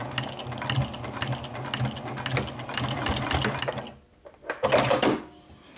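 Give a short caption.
Juki TL2010Q straight-stitch sewing machine running, stitching across the thick folded side of a fabric wallet.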